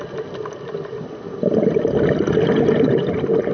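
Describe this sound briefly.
Scuba regulator breathing underwater.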